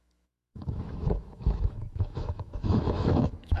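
Loud, irregular rustling and knocking handling noise close to the microphone. It starts abruptly about a second in, and a man's voice begins near the end.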